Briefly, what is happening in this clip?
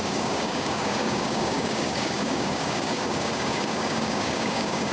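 An uncontrolled jet of water from a sheared high-pressure fire hydrant, a steady loud rushing spray.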